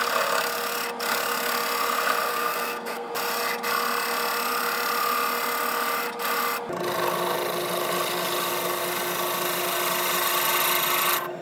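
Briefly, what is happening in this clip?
Wood lathe running with a steady motor hum while an abrasive sanding stick rubs against the spinning wood blank.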